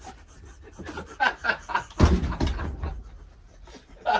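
Men chuckling and snickering in short bursts, with a dull low thump about two seconds in.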